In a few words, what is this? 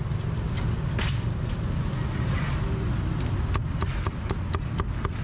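cleaver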